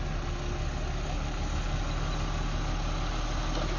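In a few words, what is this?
dump truck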